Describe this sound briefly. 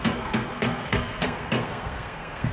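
Ice hockey game sounds: skates scraping on the ice, sticks and puck knocking, and players' indistinct shouts.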